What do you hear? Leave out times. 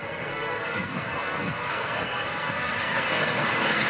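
Airbus A321-211's CFM56 turbofan engines at takeoff thrust as the jet accelerates down the runway, with a high whine over a rushing jet noise.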